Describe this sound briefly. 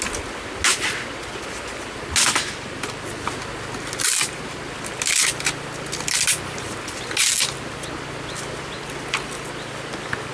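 Dry wooden sticks clacking as they are laid on a pile, several separate sharp knocks.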